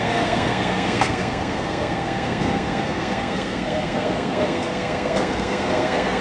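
A JR Central 313 series 1100-subseries electric train running on the line, heard from inside the car: a steady rumble of wheels on rail, with a light click about half a second in.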